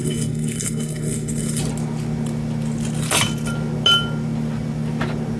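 Shell being picked off a boiled egg by hand, with faint crackles and two small pieces of shell clinking into a glass bowl about three and three and a half seconds in. A faint steady hum runs underneath.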